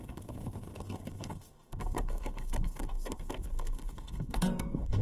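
Hand ratchet clicking rapidly as 8mm nuts on the inner fender liner are run off. A low hum comes in about two seconds in.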